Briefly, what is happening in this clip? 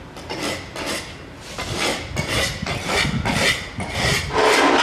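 A hand tool scraping along the joints between floor tiles, clearing them out before grouting.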